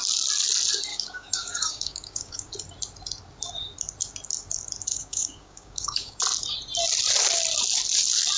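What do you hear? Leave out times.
Plastic packaging of a clothing parcel crinkling and rustling as it is handled and opened, in irregular bursts.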